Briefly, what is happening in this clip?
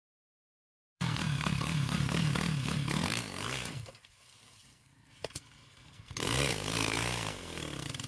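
Enduro motorcycle engines revving up and down as dirt bikes ride past.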